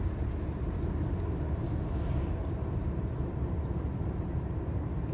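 Steady low rumble of a car driving at motorway speed, heard from inside the cabin.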